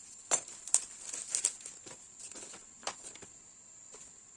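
Paper and plastic packaging crinkling and rustling as they are pulled out and unfolded by hand, in several short crackles over the first three and a half seconds.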